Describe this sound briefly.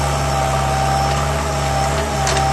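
Diesel engine of a JCB 3DX backhoe loader running steadily, with a steady high whine over it. The note eases off briefly a few times.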